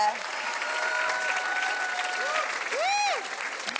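Studio audience applauding, with a few voices calling out over the clapping, one rising and falling about three seconds in.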